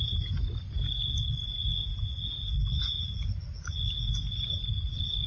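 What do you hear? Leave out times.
Insects trilling at one high pitch in repeated bursts, with a steady high insect whine behind them, over a low background rumble.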